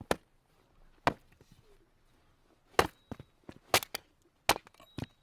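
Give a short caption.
Hatchet chopping a log into kindling on a wooden chopping block.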